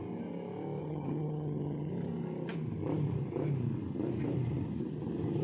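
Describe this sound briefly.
Several sport motorcycles riding past one after another, their engines running and rising and falling in pitch as they pass.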